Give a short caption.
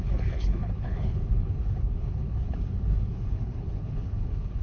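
Car cabin noise while driving: a steady low rumble of engine and road, heard from inside the car, with a few light knocks.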